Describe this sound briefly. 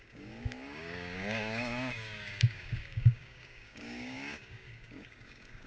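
Enduro motorcycle engine revving up and down over and over as the rider works the throttle through a tight obstacle section.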